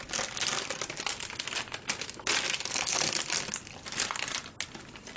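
Plastic food packaging crinkling and rustling as it is handled, in dense irregular crackles.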